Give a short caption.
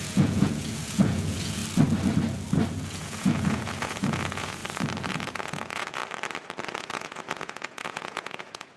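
Pyrotechnic spark fountains on correfoc fire-beasts hissing and crackling.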